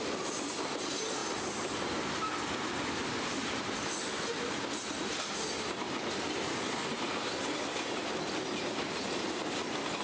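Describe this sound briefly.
Freight train cars rolling past close by, mostly tank cars: a loud, steady rumble of steel wheels on rail, with scattered clicks as the wheels run over the track.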